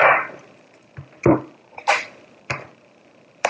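Tarot cards shuffled by hand and stacks of the deck set down on a wooden tabletop: about six separate short slaps, a fraction of a second to a second apart.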